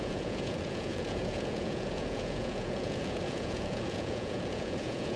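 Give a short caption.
Steady noise inside a car driving through heavy rain: rain on the roof and windscreen mixed with tyres on the wet road and the car's running.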